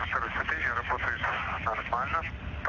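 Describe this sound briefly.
Air-to-ground radio voice in Russian, with a steady low rumble beneath it.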